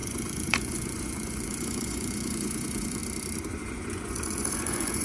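VHS tape cleaning machine running steadily, its motor winding the tape from reel to reel past a cleaning cloth, with a faint steady whine. A single light click comes just under a second in.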